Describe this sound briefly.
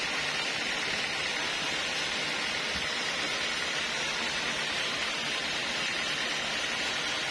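Homemade band sawmill running steadily with the blade turning free, not cutting.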